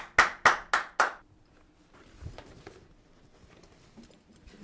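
One person clapping hands in an even rhythm, about three to four claps a second, stopping about one and a half seconds in; then only faint rustles and small taps.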